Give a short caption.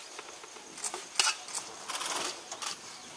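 Camera shutters clicking: scattered single shots.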